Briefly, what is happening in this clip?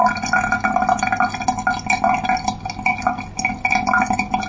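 Water draining down a plughole: a continuous trickle with a ringing, hollow tone and many small irregular drips and plinks.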